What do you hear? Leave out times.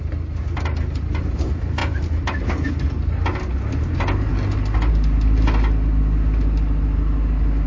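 Engine of an off-road FSO Polonez running as the car drives over a rough dirt track, heard from inside the cabin.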